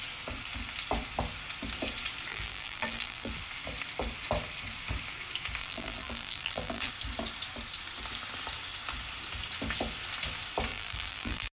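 Sliced red onions frying in hot oil in a pan, crackling and sizzling, with the scrape and knock of a wooden spatula as they are stirred. They are being taken only to a light pink, and the sound cuts out briefly near the end.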